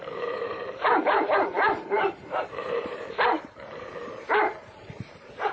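Saint Bernard dogs barking: a quick run of barks about a second in, then single louder barks spaced about a second apart.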